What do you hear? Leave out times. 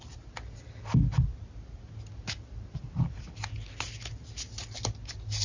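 A deck of oracle cards being handled on a cloth-covered table: a few soft taps and card rustles.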